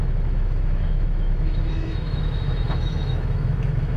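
Steady low engine and road rumble heard from inside a moving vehicle's cabin. A few faint high tones sound about halfway through.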